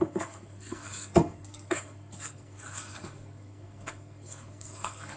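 Pizza dough being kneaded by hand in a mixing bowl, with scattered light knocks and clinks against the bowl; the sharpest knock comes about a second in.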